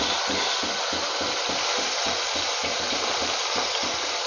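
Coated chicken pieces deep-frying in hot oil, a steady sizzle of bubbling oil. The frying is near its end, with the coating turning golden brown.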